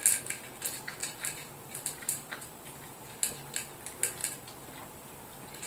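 Toy poodle eating from a plastic slow-feeder bowl: faint, irregular small clicks and crunches, several close together at times, as it chews its food and knocks it against the bowl.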